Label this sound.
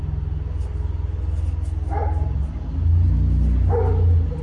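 car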